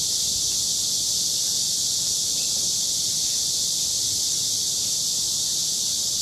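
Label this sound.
revolver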